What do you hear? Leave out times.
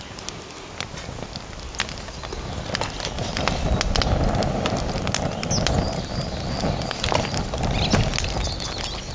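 Wood fire crackling.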